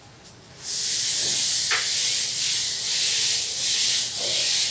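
Blackboard duster rubbing chalk off a chalkboard: a dry, hissing wipe that starts about a second in and runs for about four seconds before stopping.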